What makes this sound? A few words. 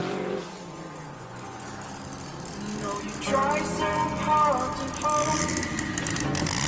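car engine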